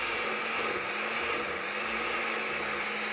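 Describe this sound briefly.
Oster countertop blender with a glass jar running at steady speed, puréeing soaked dried chiles, garlic and onion in water and oil into a red sauce.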